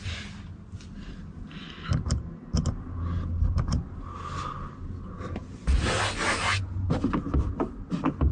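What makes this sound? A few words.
car door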